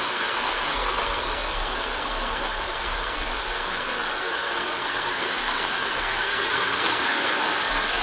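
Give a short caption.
Lionel O-gauge toy train rolling on plastic-roadbed track: a steady rolling noise of wheels on rails from the passing freight cars.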